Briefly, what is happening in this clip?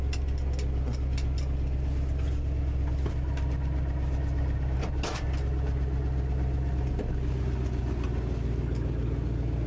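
1974 Ford F250 pickup's engine running steadily, heard from inside the cab.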